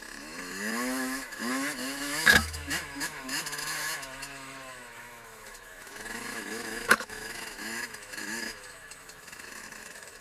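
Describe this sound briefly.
Fantic 50 Scuderia's small two-stroke engine revving up and down in repeated rising and falling sweeps while riding a dirt trail. Several sharp knocks cut in.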